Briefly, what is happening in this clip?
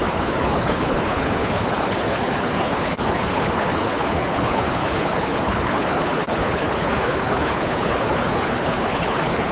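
Small mountain creek flowing over rocks, a steady rush of water.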